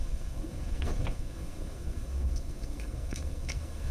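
A few small, irregular metal clicks and taps from handling a Demko AD20.5 folding knife while fitting its aluminum handle scale and body screws with a screwdriver.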